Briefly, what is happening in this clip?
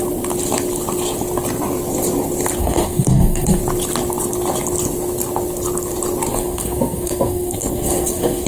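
Shiba Inu crunching dry kibble picked off a plastic-covered table, with many small clicks of teeth and kibble over a faint steady hum.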